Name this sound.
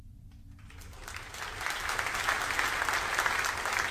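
applause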